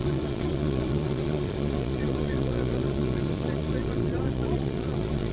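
Small engine running steadily at idle, typical of a team's portable fire pump waiting before the start of a fire-sport drill, with people's voices over it.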